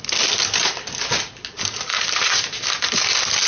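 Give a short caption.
Plastic packaging crinkling as a bag of diamond-painting drill packets is handled and the strips of small plastic drill bags are unrolled and spread out.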